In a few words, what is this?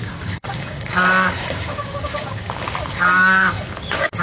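fowl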